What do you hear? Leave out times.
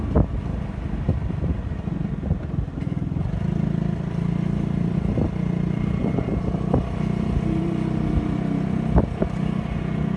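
Motorcycle engine running steadily while the bike is ridden, with a low rumble underneath and a few sharp knocks here and there.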